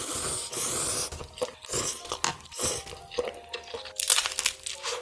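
Instant cup noodles slurped up with chopsticks in a long, loud slurp for about the first second and a half, then wet, crunchy chewing with scattered clicks.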